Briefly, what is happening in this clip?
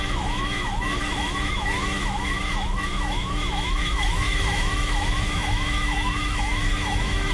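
Ambulance siren wailing in fast, evenly repeating rise-and-fall sweeps.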